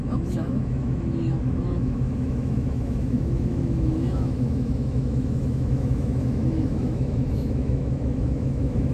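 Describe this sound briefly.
Road and engine rumble inside a moving car.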